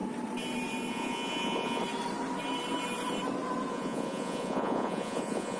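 Auto-rickshaw running along a road, heard from the passenger seat: steady motor tone and road noise. A horn sounds twice in the first half, a longer blast and then a shorter one.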